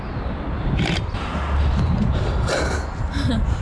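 Wind rumbling on the microphone, with rustling footsteps through dry bracken and pine litter and a short laugh about a second in.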